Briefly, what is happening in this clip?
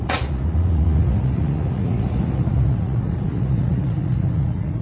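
Steady low engine rumble of a running motor vehicle.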